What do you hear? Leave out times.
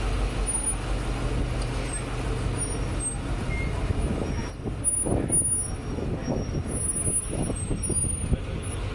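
A bus's diesel engine running close by, a steady low rumble.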